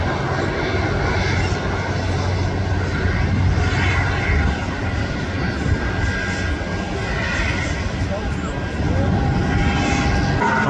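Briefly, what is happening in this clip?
Jet airliner engines giving a steady low rumble as an arriving airliner lands and rolls out on the runway.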